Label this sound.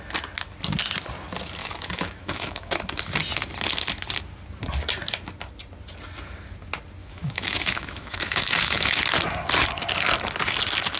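plastic bag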